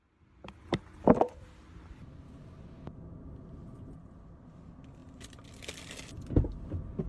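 A few sharp clicks, then a plastic bag crinkling briefly about five and a half seconds in, followed by two knocks from handling, inside a car cabin with a faint steady hum underneath.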